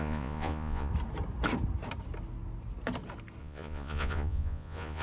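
Plastic push-pin clips popping out and the plastic upper radiator-support cover on a 2003 Honda CR-V being handled and pulled off: a run of irregular clicks, knocks and plastic rattles.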